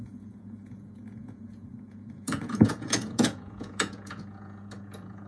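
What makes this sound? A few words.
record player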